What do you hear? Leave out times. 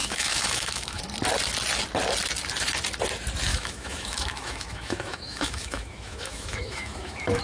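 Gritty potting mix of vermiculite, sand and ericaceous compost pouring and sliding from a plastic saucer into a small plastic pot.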